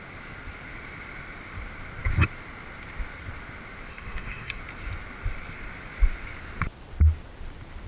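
A few sharp knocks and thumps of handling on a via ferrata: hands and gear against the steel safety cable and rock, the loudest about seven seconds in. Under them a faint steady hiss fades out by about halfway.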